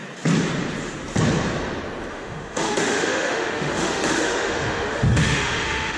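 Squash ball struck by rackets and smacking off the court walls during a rally: a series of sharp, irregularly spaced hits, about four loud ones, each ringing out in the enclosed court.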